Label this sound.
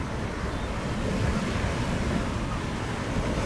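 ocean surf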